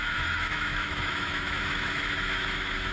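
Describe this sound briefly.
Snowmobile engine running on the trail, its pitch rising and falling gently as the throttle changes.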